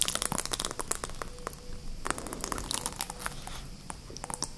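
Frozen ice cubes cracking and crackling in a flexible silicone honeycomb ice-cube tray as it is bent back and forth: a dense, irregular run of small cracks and pops.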